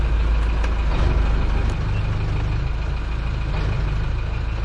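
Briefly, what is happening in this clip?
Towboat's engine running under load while towing a large motor yacht, its note stepping up and down several times as the throttle is changed.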